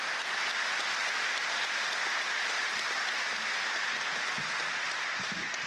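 Large audience applauding steadily, a dense even clapping.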